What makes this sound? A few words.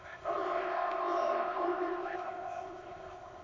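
horn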